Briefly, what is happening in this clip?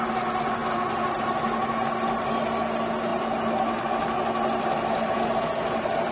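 Steady hum of the small electric propulsion motors of the manned model tanker and its model tug.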